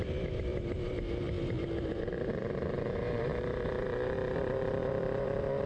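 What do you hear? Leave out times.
Suzuki Xipo motorcycle's home-built two-cylinder two-stroke engine under way.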